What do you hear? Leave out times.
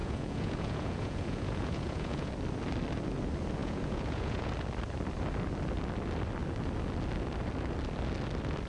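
Storm multirotor drone's motors and propellers running, heard through a GoPro mounted on the drone, with heavy wind noise buffeting the microphone.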